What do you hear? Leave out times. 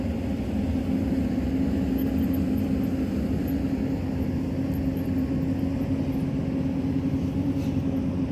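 Hyundai excavator's diesel engine running at a steady working pitch as the bucket digs into soil, with a few faint knocks.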